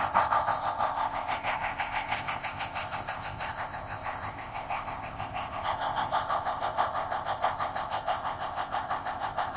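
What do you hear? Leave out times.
Blue Line HO-scale model of Frisco steam locomotive #1630 running with its passenger cars on the layout track: a steady, fast rhythmic mechanical clatter.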